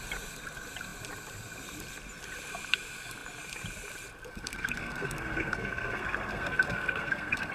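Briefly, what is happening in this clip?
Scuba diver breathing through a regulator underwater.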